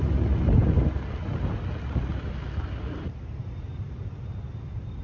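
Wind and road noise while riding pillion on a motorbike taxi in city traffic, loudest about half a second in. About three seconds in it gives way to a quieter, steady street-traffic noise.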